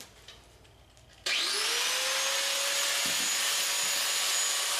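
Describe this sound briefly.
Handheld electric power tool, most likely an angle grinder working steel.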